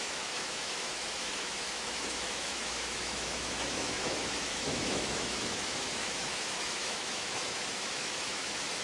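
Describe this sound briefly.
Steady heavy rain falling during a thunderstorm.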